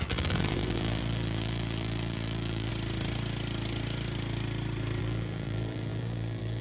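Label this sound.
lawn mower engine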